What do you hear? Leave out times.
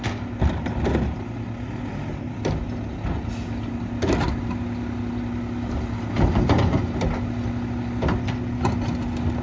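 Mack LEU McNeilus Contender front-loader garbage truck's engine running as it pulls up.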